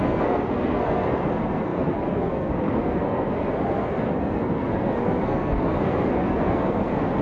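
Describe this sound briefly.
Steady, unbroken rush of wind over a GoPro's microphone, caused by the airflow of a tandem paraglider in flight.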